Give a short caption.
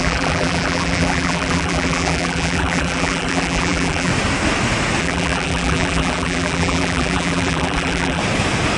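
Fast mountain-river rapids.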